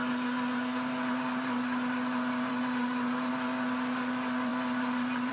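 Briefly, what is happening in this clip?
Pampered Chef Deluxe blender motor running on speed 7.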